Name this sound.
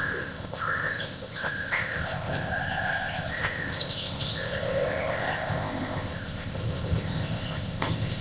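rooster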